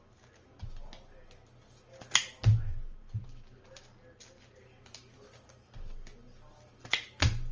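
Trading cards and packs being handled on a table: soft thumps about half a second in and about five and a half seconds in, and two sharp snaps, one about two seconds in and one about six and a half seconds in, each followed by a thump.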